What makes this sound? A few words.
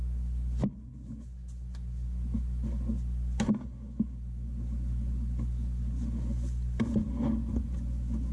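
pudding bag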